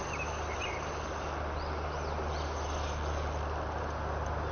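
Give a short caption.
Steady rush of stream water over a riffle.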